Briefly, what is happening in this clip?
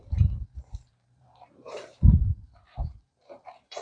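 A hand squishing and kneading thick, wet batter of rice flour, sour cream, eggs and melted butter in a stainless steel bowl.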